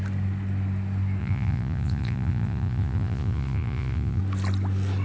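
Small boat motor on an inflatable boat running steadily at one even pitch, a constant low hum, with a few faint clicks over it.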